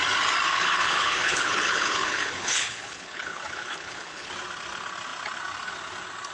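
Kubota M6040SU tractor's diesel engine running as the tractor drives past, towing a loaded trailer. A sharp knock comes about two and a half seconds in, and the sound then drops and stays quieter as the tractor moves on and the trailer rolls by.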